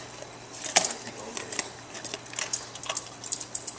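A dog crunching dry cat food and nosing at the last pieces in a plastic container, making a string of irregular clicks and crunches.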